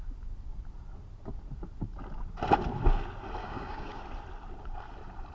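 Lake water splashing and sloshing around a person swimming, with one larger splash about three seconds in that fades out slowly.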